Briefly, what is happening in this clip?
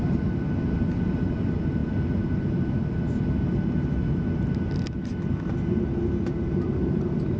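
Cabin noise of an airliner taxiing.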